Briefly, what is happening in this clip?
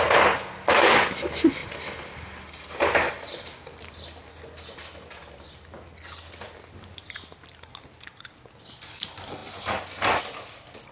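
Wire dog crate rattling and clinking under a ferret's paws as it climbs across the top grid.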